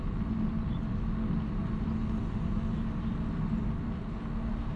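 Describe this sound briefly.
Steady low road-vehicle rumble.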